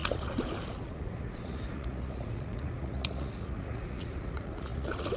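Steady low rumble of wind and water around a boat, with a single sharp click about three seconds in.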